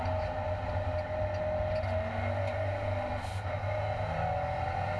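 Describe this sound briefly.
Ford Escort Mk2 race car's Cosworth engine heard from inside the stripped cabin, running hard with its pitch rising and falling through gear changes and corners. A handful of brief sharp cracks cut through it.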